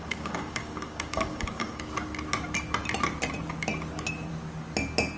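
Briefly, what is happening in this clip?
A metal spoon stirring in a ceramic mug, clinking against its sides in a quick, even rhythm.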